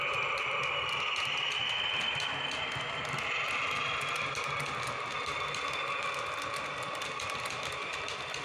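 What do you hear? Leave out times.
H0 scale model passenger train running along the track.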